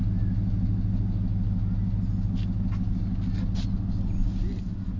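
A motor vehicle engine idling steadily, a low even hum, with a few short sharp clicks about halfway through.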